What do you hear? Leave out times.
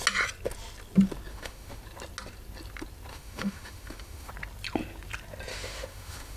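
Close-up chewing and wet mouth clicks of a person eating rice with crispy fried anchovy sambal.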